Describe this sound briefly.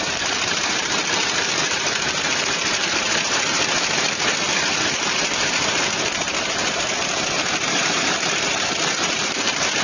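Opel's radiator cooling fan running steadily with an even rush of air, over the engine idling.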